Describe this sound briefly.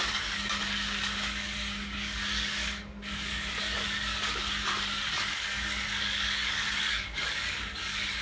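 Small plastic-tracked RC tank chassis driving: its little electric gear motors whine and the tracks clatter.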